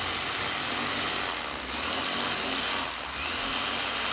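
Electric fillet knife running steadily as its blades saw along a bullhead's backbone to cut a fillet.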